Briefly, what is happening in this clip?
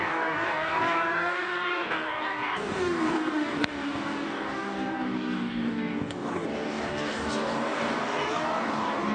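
Superbike racing motorcycles passing in a pack, several engines revving at once, their pitch repeatedly falling and rising.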